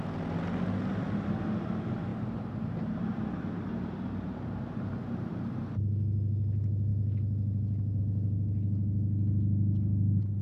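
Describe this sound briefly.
Outdoor ambience of a vehicle camp, made of several spliced pieces that change abruptly. A steady low engine hum runs throughout, with vehicles moving, and a run of light clicks in the latter part.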